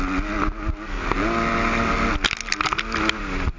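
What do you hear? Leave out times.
250-class motocross bike's engine heard from the rider's helmet, revving up and falling off again and again as he accelerates, shifts and rolls off through the track. A steady rushing noise from wind on the helmet camera runs beneath it.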